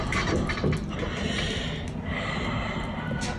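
A spoon scraping and clicking against a plastic tub as a soft creamy spread is scooped out, with irregular short scrapes and taps.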